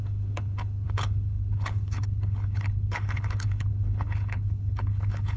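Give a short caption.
Fingers sifting through a compartment of small rubber toy-car tyres in a plastic parts organiser.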